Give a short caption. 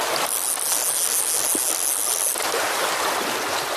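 Shallow river current flowing and rippling steadily.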